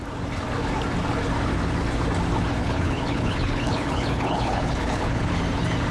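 Steady low hum of a boat's onboard machinery running under an even hiss, with a few short high chirps in the middle.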